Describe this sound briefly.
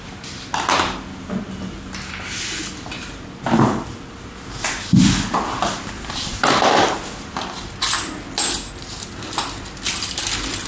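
Hands handling scooter parts and their plastic packaging: irregular crinkling of plastic wrap and bags, with scattered clicks and light clinks of small hard parts.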